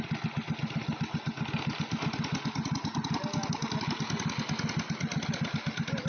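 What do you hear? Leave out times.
Engine of a wooden longboat running steadily under way, a fast, even putter with no change in speed.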